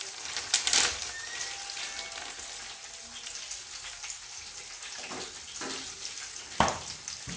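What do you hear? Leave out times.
Coated chicken thighs frying in oil in a skillet, a faint steady sizzle, broken by a few knocks and clatters of kitchen things.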